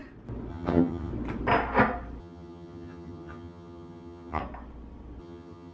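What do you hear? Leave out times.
Sharp clicks and knocks of a blue glass bottle and a plastic soap pump being handled and fitted together on a countertop.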